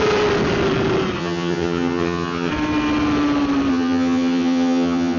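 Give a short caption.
BMW S1000RR superbike's inline-four engine at racing speed, heard onboard, its pitch climbing and falling as the rider accelerates, shifts and brakes.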